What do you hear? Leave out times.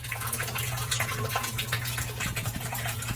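A jet of water from a small submersible pump splashing and bubbling into a shallow tub of water, a steady wash of water with crackling bubble ticks, over a steady low hum.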